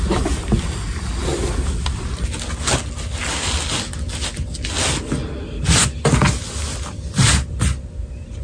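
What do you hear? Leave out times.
Soft handling sounds.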